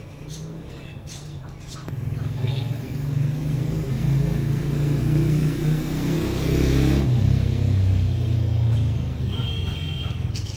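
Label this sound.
vehicle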